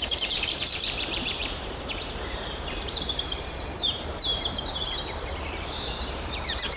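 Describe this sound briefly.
Several birds singing, with many chirps and trills.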